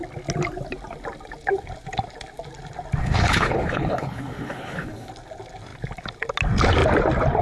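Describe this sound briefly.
Scuba diver breathing through a regulator underwater.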